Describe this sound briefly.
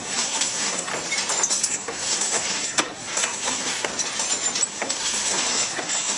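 Water-powered sash sawmill running.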